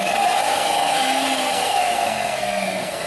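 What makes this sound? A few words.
cut-off saw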